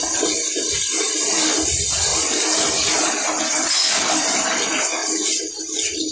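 Tomato-onion masala sizzling in a metal pot as a spoon stirs it, with one sharp clink of the spoon against the pot about four seconds in.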